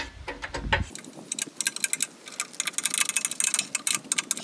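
Ratchet wrench clicking in quick runs of ticks as a bolt is tightened to snug by hand.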